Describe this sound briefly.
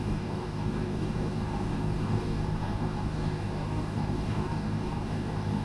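Steady low machine hum that holds unchanged throughout.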